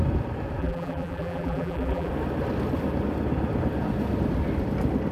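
Motorcycle engine running steadily while the bike is ridden, with a brief low thump just after the start.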